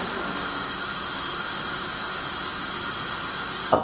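Steady, even hiss of a gas stove burner under a pot.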